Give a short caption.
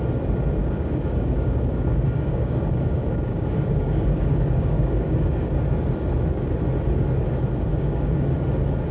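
Freight train of covered hopper cars rolling steadily past a level crossing, a continuous low rumble heard muffled from inside a stopped car.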